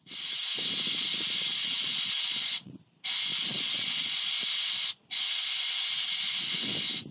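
Compressed air at about 90 psi blasting through an RV's propane gas line and out the open fitting, a loud hiss in three long bursts with short breaks about three, five and seven seconds in, and an uneven low sputter underneath. It is a blow-out test for a blockage in the line.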